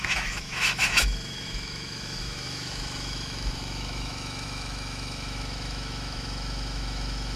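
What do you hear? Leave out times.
Yamaha Virago 920 air-cooled V-twin idling steadily while parked.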